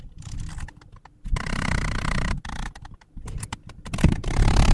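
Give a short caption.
Irregular clicks, taps and clatter of small hard plastic parts being handled, typical of working on a game controller at the bench.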